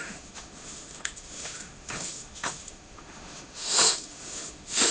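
Fingers working rice and pork curry on a plate close to the microphone: faint soft squishes and small clicks, with two louder wet squelches about three and a half and four and a half seconds in.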